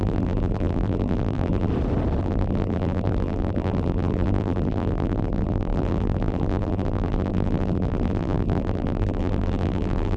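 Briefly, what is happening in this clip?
Helicopter in flight, heard from aboard: a loud, steady, deep rushing noise from the rotor, engine and wind, unchanging throughout.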